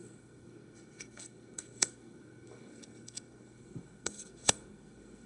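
Playing cards being dealt onto a hard countertop: a string of sharp clicks and snaps, the two loudest about one and a half seconds in and just before four and a half seconds in.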